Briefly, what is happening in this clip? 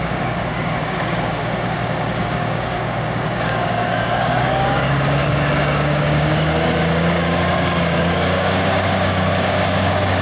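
New Holland T7-210 tractor's six-cylinder diesel running steadily while pulling a reversible plough through the soil.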